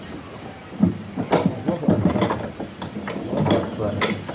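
Speaker cabinets being handled and set in place, giving a handful of sharp knocks and clunks, with men talking among them.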